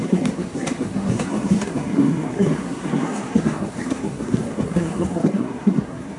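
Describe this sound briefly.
Electric multiple-unit passenger train running slowly out over station pointwork.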